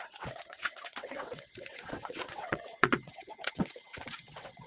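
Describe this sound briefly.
Hands working on ceramic wall tiles and their small plastic spacers: a scatter of sharp clicks and taps.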